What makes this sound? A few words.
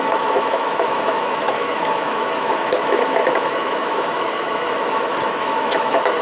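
screwdriver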